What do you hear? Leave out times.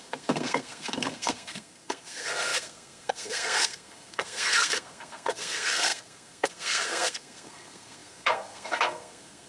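Block plane shaving the edge of a western red cedar shingle in about six short scraping strokes, with sharp wooden knocks and clicks as the shingle is handled and test-fitted against the wall before and after.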